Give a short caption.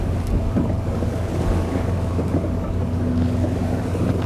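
Wind buffeting the microphone: a steady, heavy low rumble with rustling noise over it.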